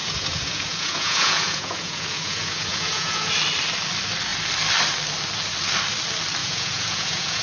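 Washed, damp moringa (drumstick) leaves sizzling steadily in a hot pan, with a few brief louder swells, about one and a half seconds in and again around five and six seconds.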